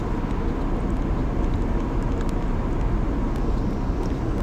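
Steady low background rumble with a faint hum, even in level throughout.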